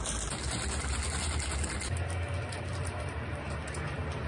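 Block of mozzarella cheese being rubbed up and down a metal box grater: a quick run of light, repeated scraping strokes.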